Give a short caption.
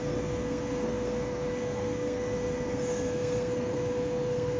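A steady electrical hum at one fixed pitch, with fainter overtones, over an even background hiss; the cat itself makes no heard sound.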